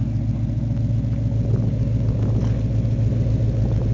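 Ford 400 V8 engine of a 1981 F-350 idling steadily, its low rumble heard from the single exhaust.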